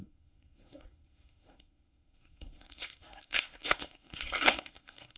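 A trading-card pack's wrapper torn open by hand: a few light rustles, then a loud run of crinkling and tearing from about two and a half seconds in until near the end.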